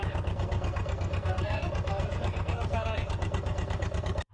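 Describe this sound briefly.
A boat engine running steadily with a rapid, even beat and a strong low rumble.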